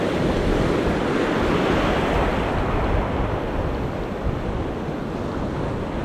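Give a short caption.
Small waves breaking and washing up over a sandy beach, with wind buffeting the microphone.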